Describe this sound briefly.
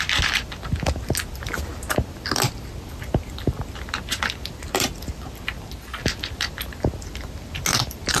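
A cat chewing dry kibble: faint, irregular crunches and clicks.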